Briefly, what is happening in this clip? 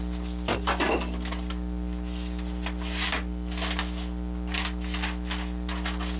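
A sheet of paper being handled and laid in place, with irregular rustles and crinkles.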